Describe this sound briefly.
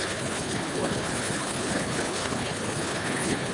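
Heavy wet snow falling, with a steady rain-like patter on the surfaces around.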